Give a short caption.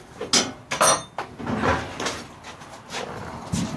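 Clicks, knocks and clatter of hands handling a gutted microwave oven's cabinet and door.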